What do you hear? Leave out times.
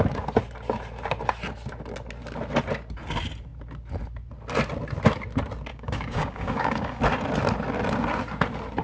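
Cardboard toy box being opened and handled: flaps pulled and torn open.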